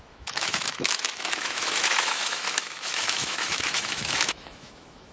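Plastic packaging crinkling and rustling, with many small crackles, starting a little under half a second in and cutting off abruptly about four seconds later.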